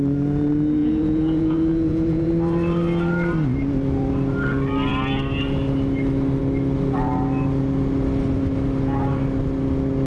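Motorcycle engine pulling away, its pitch climbing steadily for about four seconds, then dropping suddenly at a gear change and holding a steady note while cruising.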